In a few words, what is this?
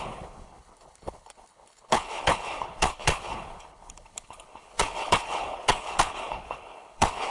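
pistol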